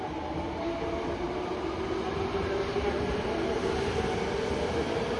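Osaka Metro Midosuji Line subway train running at the platform, a steady rumble with a motor tone rising slowly in pitch as it gets under way.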